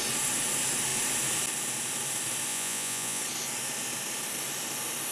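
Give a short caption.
Steady airy hiss of a hot air rework station blowing onto a circuit board to melt the solder holding a broken USB connector's pins.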